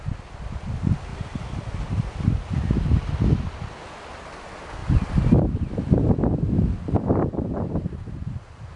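Wind buffeting the microphone in irregular gusts, low rumbles over a steady outdoor hiss.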